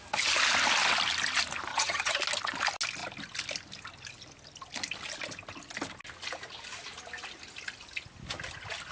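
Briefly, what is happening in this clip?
Raw beef pieces being washed by hand in a plastic basin: wet meat squelching and water sloshing and trickling.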